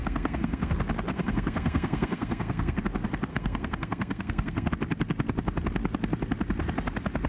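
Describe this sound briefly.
Boat engine running steadily with a rapid, even throb.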